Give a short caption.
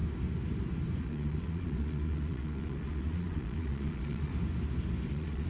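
Combine harvester cutting, a steady low drone of engine and threshing.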